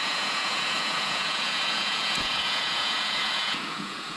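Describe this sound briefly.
Air-powered vacuum brake bleeder running with a steady hiss as it draws brake fluid out through the bleeder hose.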